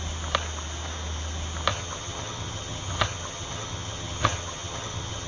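Steady high-pitched insect drone, with a sharp click about every second and a quarter and a low steady rumble underneath.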